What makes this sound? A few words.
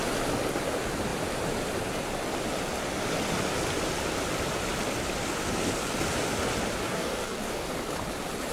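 sea waves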